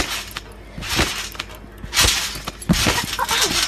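Someone bouncing on a trampoline: the mat thuds with each landing, about once a second, with two landings close together near the end.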